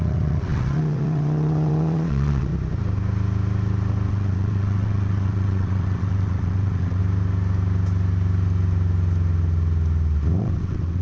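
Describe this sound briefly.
Subaru WRX hatchback's turbocharged boxer flat-four heard at the quad exhaust tips of a Nameless Performance axle-back with 5-inch resonators, while driving. It revs up through the gears several times, the pitch dropping at each shift.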